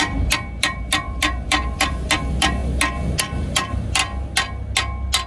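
Metal bar struck repeatedly into a Citroen C1's catalytic converter through the lambda sensor hole, smashing up the ceramic catalyst core: sharp metallic knocks at a steady rhythm of about three a second, each with a short ring.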